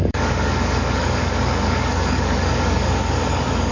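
Airport ground support units, ground power and air-conditioning carts, running with a steady engine drone and a constant whine. There is a brief gap at an edit cut about a third of a second in.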